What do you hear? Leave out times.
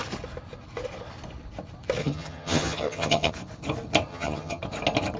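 Light metal clinks, scrapes and rattles of hardware being handled at a truck's cab body-mount bolt.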